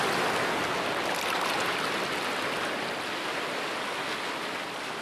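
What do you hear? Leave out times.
Ocean surf.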